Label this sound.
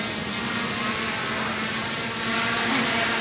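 quadcopter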